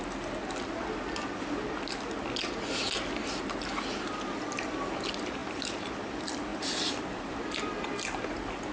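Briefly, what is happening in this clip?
Close-up mouth sounds of a person eating chicken and rice by hand: chewing with irregular sharp clicks and crunches, over a steady hiss.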